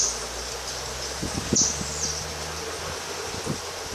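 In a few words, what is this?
insects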